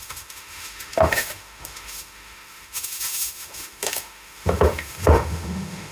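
Knocks and thuds of things handled on a kitchen counter as a whole sea bass is seasoned on aluminium foil: one sharp knock a little over half a second in, then a quick cluster of knocks near the end, the last the loudest.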